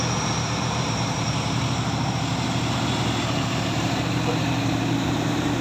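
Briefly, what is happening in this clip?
Heavy diesel trucks pulling up a steep grade under load, engines running at low revs.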